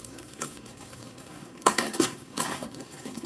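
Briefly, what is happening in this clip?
Wooden spatula knocking and scraping in a pan of chicken curry: scattered knocks.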